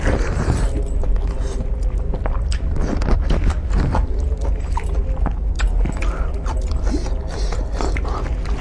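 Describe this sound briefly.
A man eating bone-in chicken curry and rice with his hands: biting and chewing.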